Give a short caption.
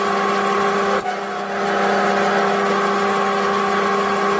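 Metal lathe running steadily while a carbide-insert tool turns down the outside diameter of a steel bar: a steady hum and whine from the motor and gearing, with the cut in the steel.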